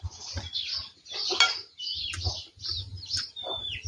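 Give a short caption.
Metal spoon clinking and scraping against a plate of rice during eating, a few sharp clicks. Birds chirp throughout.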